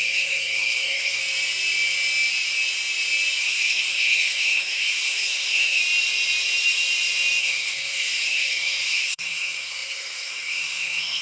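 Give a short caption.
Small electric RC helicopter flying: a steady high-pitched whine from its electric motors and rotors, its pitch wavering as the throttle changes.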